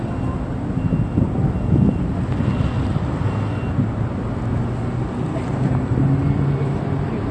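Steady low rumble of car traffic and engines around a parking lot, with no single event standing out.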